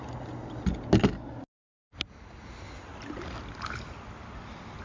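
A bass being released over the side of a boat: a few loud splashes and knocks about a second in, then the sound cuts out for half a second, followed by soft water sloshing and trickling beside the hull as the fish is held in the water.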